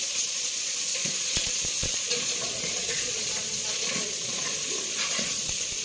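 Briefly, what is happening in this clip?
Crabs, garlic and onion sizzling in a hot stainless steel pot while a wooden spoon stirs them, with a steady frying hiss and the spoon knocking and scraping against the pot now and then.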